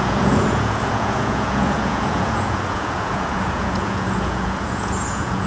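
Steady low rushing background noise with a faint low hum underneath.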